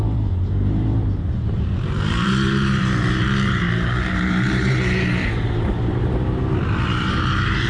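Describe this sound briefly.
Turbocharged Polaris RZR side-by-side engine revving up and down over and over as it is driven hard.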